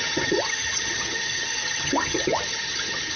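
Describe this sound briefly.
Air bubbles gurgling and popping up through the coolant in a radiator fill funnel, in irregular short bloops over a steady hiss. Compressed air fed into cylinder 3 in a leak-down test is coming out in the cooling system, the sign of a leaking head gasket.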